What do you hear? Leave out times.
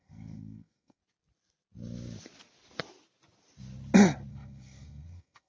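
Tibetan mastiff growling deep and low, lion-like, in about four rumbling bursts while it goes after another animal on the ground.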